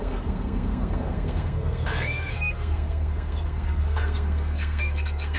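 Ice cream truck's engine running with a low steady drone that grows louder about halfway through. A high squeal comes about one and a half seconds in, and a quick run of short high squeaks near the end.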